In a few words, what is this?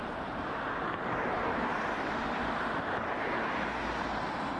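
road traffic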